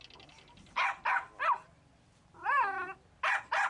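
Jack Russell terrier barking at a fox in an artificial earth: three sharp barks about a second in, a longer wavering yelp, then two more quick barks near the end.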